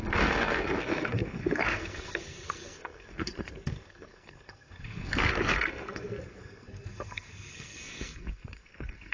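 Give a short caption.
Underwater sound of a scuba diver's breathing in a flooded cave.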